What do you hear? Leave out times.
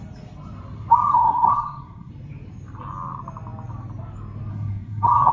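Zebra doves (perkutut) cooing and answering one another.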